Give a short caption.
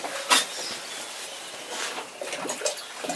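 Liquid splashing and trickling as a plastic measuring cup is dipped into a bucket of head gasket sealer mix and poured into a car's radiator.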